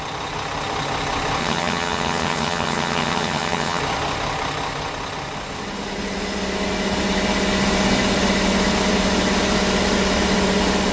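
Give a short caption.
Heavy engine of a truck-mounted crane running while it hoists timber blocking.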